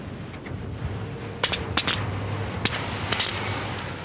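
Metal handcuffs being snapped and ratcheted shut on a wrist: a handful of sharp metallic clicks, from about one and a half seconds in to near the end.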